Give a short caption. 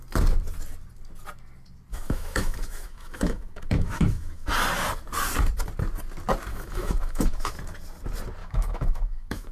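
Cardboard shipping case being opened by hand: tape and cardboard tearing, flaps rustling and crinkling.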